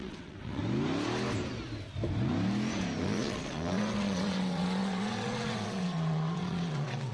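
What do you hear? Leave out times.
Formula Offroad buggy's engine revving hard, rising and falling again and again under full throttle as the buggy spins its tyres and climbs.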